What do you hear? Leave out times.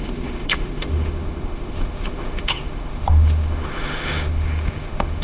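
A man chewing food close to the microphone, with several sharp clicks and smacks scattered through it.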